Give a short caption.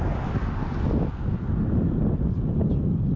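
Heavy wind buffeting the microphone on a moving bicycle.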